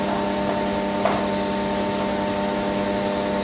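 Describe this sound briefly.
Steady electrical mains hum, a constant buzzing tone with several overtones, under a low hiss.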